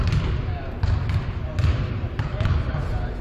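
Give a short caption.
Several basketballs being dribbled at once on a hardwood gym floor, the bounces overlapping in an irregular patter that echoes around the hall, with voices chattering in the background.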